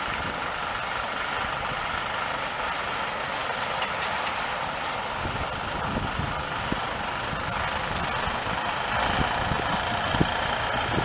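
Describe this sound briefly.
Small narrow-gauge diesel locomotive running and getting louder as it approaches, with knocks over the track.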